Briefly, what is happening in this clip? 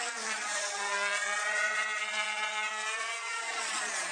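Unmuffled Super Tigre .51 two-stroke glow engine of an RC model biplane running steadily at a high pitch, its muffler having fallen off in flight.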